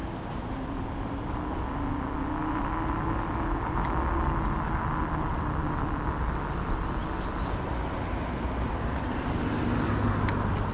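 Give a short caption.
Kaabo Wolf King GT electric scooter on the move: steady wind and road noise.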